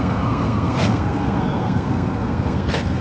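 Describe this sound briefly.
Low rumble of a road vehicle slowly fading away, with a few faint clicks.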